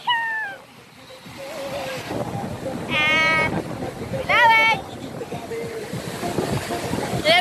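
Sea surf washing up over the sand, with a loud high-pitched human squeal that breaks off about half a second in. Two shorter voiced cries follow around the middle.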